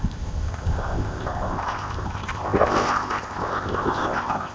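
Double-bladed kayak paddle strokes splashing and swishing in lake water, swelling every second or so, with wind rumbling on the microphone.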